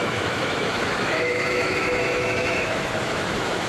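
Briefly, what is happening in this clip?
Chime whistle of an O-gauge three-rail model steam locomotive's sound system.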